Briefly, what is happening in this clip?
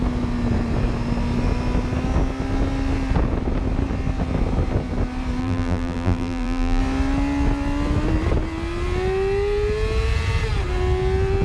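Vehicle engine being driven hard.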